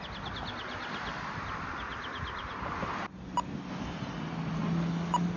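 Road traffic noise with two bouts of a bird's rapid, repeated calls. About halfway through, the sound cuts abruptly to a steady engine drone with a sharp click roughly every two seconds.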